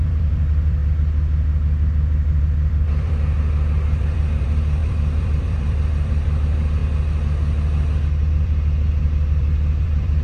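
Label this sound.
engine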